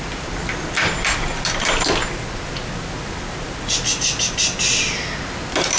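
Light metallic clicks and knocks from a hand-worked Lee Classic Turret Press reloading .45 ACP, as cases are handled and the press handle is cycled. A quick run of small ticks about three and a half seconds in is followed by a short hiss, and there are a couple of firmer knocks near the end.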